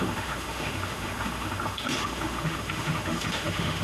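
Millennium M10 10-lpm oxygen concentrator running with a steady hum while its bubble humidifier bubbles, and a sharp click about two seconds in as the supply tubing is handled at the humidifier outlet.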